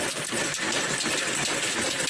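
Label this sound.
diesel engine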